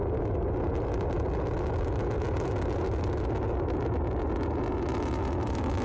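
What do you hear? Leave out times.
Long March 4C rocket's engines during ascent just after liftoff: a loud, steady deep rumble with crackling through it.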